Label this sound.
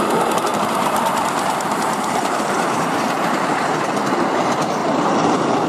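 miniature steam train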